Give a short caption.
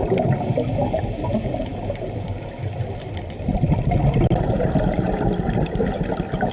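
Scuba diver's exhaled bubbles from the regulator, recorded underwater.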